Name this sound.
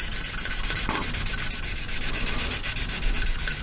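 sanding stick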